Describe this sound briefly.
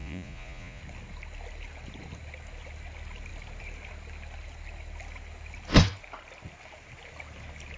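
Pellet airgun firing: four sharp cracks.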